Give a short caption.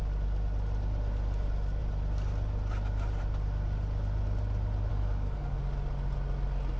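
Peterbilt 379 semi-truck's diesel engine running at low speed as the truck crosses a dirt lot, heard from inside the cab.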